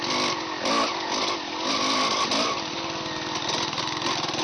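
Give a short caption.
Dirt bike engines running.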